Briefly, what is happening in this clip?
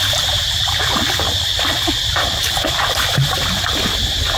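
Water splashing and sloshing in irregular bursts, with scattered knocks, over a steady high-pitched animal chorus.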